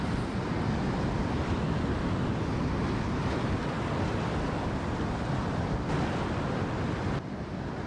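Surf breaking and washing over rocks in loud, steady white-water, with wind rumbling on the microphone; it eases slightly near the end.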